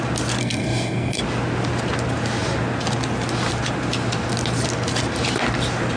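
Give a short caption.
Trading card foil packs and cards being handled.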